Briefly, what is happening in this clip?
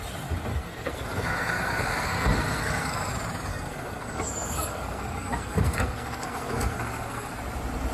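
Autocar ACX garbage truck with a Labrie Automizer side-loading arm at work: engine running while the hydraulic arm lifts and dumps wheeled trash carts, with sharp bangs and clanks of cart and arm against the hopper.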